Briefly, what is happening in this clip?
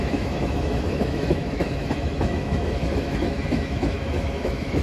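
Freight train of tank cars rolling past at close range: a steady rumble of steel wheels on rail.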